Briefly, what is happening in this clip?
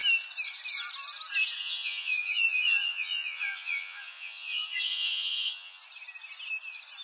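Many small birds chirping and singing at once.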